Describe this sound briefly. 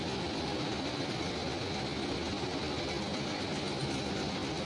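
Fabric processing machine running steadily as cloth travels over its rollers: an even, unbroken mechanical noise with a faint high whine.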